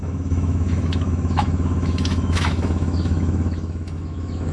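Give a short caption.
An engine running steadily with a low hum.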